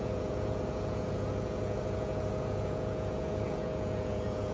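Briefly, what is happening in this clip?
Two diesel tractors, a Kubota MU5501 and a New Holland, running hard under heavy load as they pull against each other in a tug-of-war.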